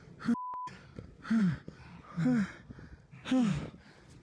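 A person's loud, voiced gasping breaths, about one a second, each falling in pitch. A short steady single-tone beep cuts in about half a second in.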